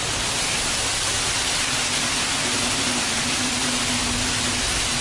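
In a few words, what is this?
noise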